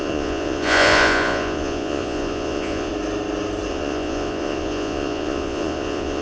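A person breathes out in a short, audible sigh about half a second in, over a steady background hum.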